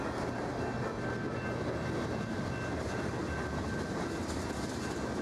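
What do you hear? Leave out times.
Loud, steady rumble and rattle of a mixed freight train's cars rolling past close by: steel wheels running on the rails.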